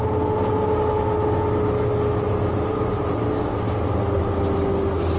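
Tram running between stops, heard from inside the car: a steady rumble of wheels on rail with an electric whine holding a steady pitch, which drops slightly about three and a half seconds in.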